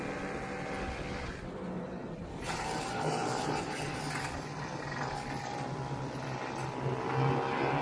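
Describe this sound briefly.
1969 Ski-Doo Olympique's 320cc single-cylinder two-stroke engine running steadily while the snowmobile travels across the lake.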